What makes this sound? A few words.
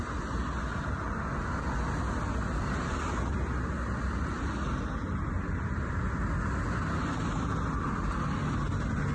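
train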